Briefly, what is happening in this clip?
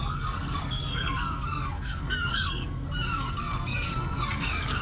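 A ferry's engine drones steadily under a dense, continuous chorus of many short honking calls, like a flock of birds.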